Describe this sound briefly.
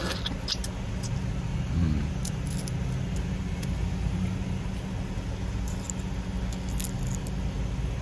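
Steady low hum of a car cabin, with a few light clicks and crackles from the cracked shell of a balut egg being handled.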